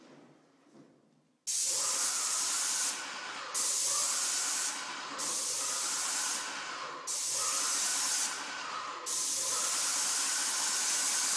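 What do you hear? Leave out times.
Paint sprayer spraying in bursts: four short blasts of hissing.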